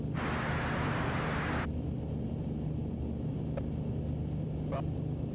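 Ikarus C42 microlight's engine droning steadily through the headset intercom, with a burst of static hiss about half a second in that lasts about a second and a half, then two faint clicks.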